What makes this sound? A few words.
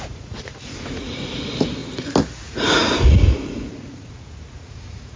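handling noise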